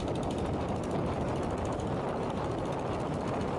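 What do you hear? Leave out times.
Motorbike ride noise: the bike's engine running steadily under way, mixed with wind and road rumble on the microphone.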